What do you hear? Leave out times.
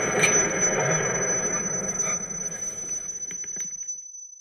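Tail of an RPG-7 launcher blowing up.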